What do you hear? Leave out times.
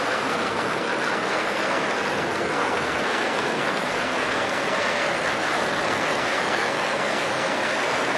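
Open-cockpit Factory Five Racing Challenge race car's engine running hard on track, heard from the cockpit with loud wind rush.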